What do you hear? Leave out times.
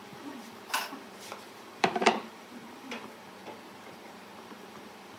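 Scattered short knocks and clatter of wood handled on a workbench: a wooden glue stick set down and glued wooden blocks gripped and shifted.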